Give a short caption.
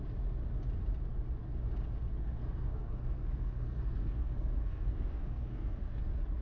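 Toyota FJ Cruiser driving on the open road: a loud, steady rumble of road and wind noise, heaviest in the low end.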